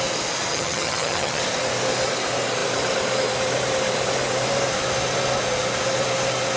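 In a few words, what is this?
car engine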